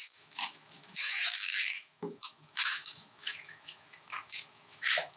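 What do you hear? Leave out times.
A nylon zip tie being threaded and pulled tight around a bundle of dry Phragmites reed tubes.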